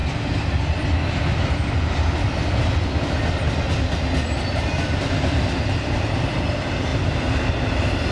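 Double-stack intermodal freight train's container well cars rolling past: a steady, loud rumble of steel wheels on the rails.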